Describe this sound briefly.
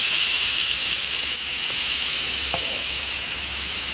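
Ribeye steak sizzling on a hot steel griddle plate over a wood fire.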